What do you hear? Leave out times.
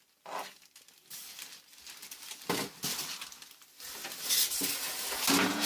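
Unpacking sounds: styrofoam packing blocks being pulled off and clear plastic wrap rustling and crinkling.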